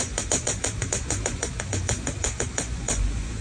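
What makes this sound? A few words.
clicking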